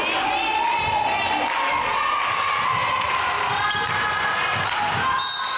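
Volleyball match in a large indoor hall: many voices shouting and cheering throughout, with a few thuds of the ball being struck or bouncing on the court.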